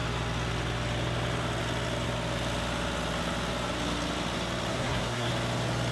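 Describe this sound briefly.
Case 580B loader tractor's engine running at a steady speed as the tractor drives up close.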